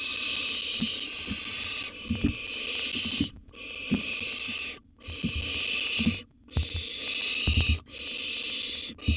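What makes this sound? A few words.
barn owl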